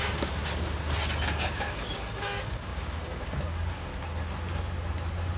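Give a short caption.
Heavy diesel engines of a dump truck and a crawler bulldozer running steadily.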